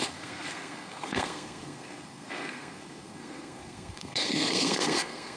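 A snowboard landing in snow with one sharp thud about a second in. Near the end, a click and about a second of rough rustling noise.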